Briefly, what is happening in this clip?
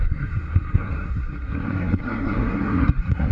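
A motor vehicle running continuously, loud and uneven, with rattling throughout.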